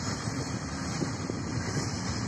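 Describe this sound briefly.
A distant Indian Railways freight train passing: twin WAG-7 electric locomotives hauling covered BCNA wagons, with a steady noise of wheels rolling on the rails.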